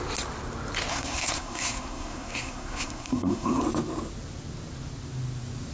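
Plastic spoon scraping and digging through soft-serve ice cream packed with crushed Oreo cookie pieces in a paper cup, with a few short scrapes and clicks. About three seconds in there is one sharp, loud knock with a brief ring as the loaded spoon comes up, and then it goes quiet.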